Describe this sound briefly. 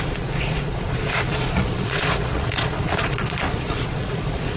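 Pomelo being peeled by hand: the thick rind and pith pulled apart in short, irregular tearing sounds, with pieces set down on a wooden cutting board.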